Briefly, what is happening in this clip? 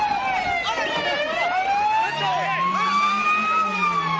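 Police car siren wailing.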